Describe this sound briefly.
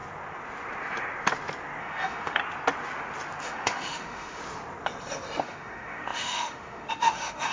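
Kitchen knife chopping and scraping on a wooden cutting board: sharp irregular clicks of the blade on the wood with a rasping scrape as diced meat is pushed off the board into a bowl.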